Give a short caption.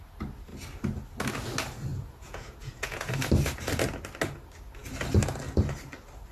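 Hand-lacing a leather scabbard clamped in a wooden stitching horse: lace drawn through punched holes, with irregular rustles, clicks and a few sharper knocks.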